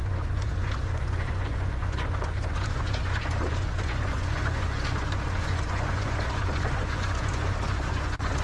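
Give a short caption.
Van Dale silo unloader running: a steady machine hum from its augers and blower, with constant crackling and pattering of corn silage being pulled in and thrown out down the chute.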